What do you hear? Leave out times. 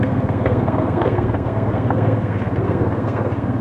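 Motorcycle engine running steadily at low speed with an even low throb.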